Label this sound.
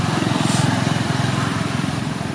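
engine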